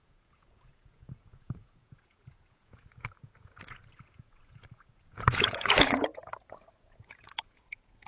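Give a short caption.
Water sloshing and splashing against a waterproof action camera held at the surface.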